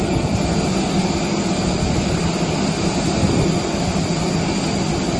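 Steady, loud jet airliner noise on the apron: an unbroken hum and rush from the parked jet.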